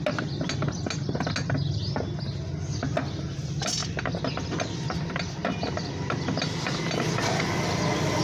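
Irregular sharp metallic clicks and taps from hand tools working at a small 78cc motorcycle engine's crankcase, as the stuck case halves are worked apart, over a steady low hum.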